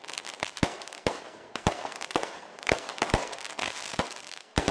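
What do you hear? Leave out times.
Aerial fireworks firing and bursting in rapid succession.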